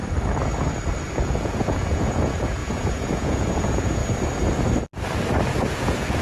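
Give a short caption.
Wind buffeting the microphone on the open deck of a moving boat, over the rushing of water and the boat's running noise.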